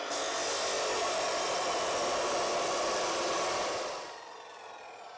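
Abrasive cut-off saw cutting through steel angle iron: a loud, steady grinding screech for about four seconds. The trigger is then released and the disc spins down with a falling whine, and a short clunk comes near the end.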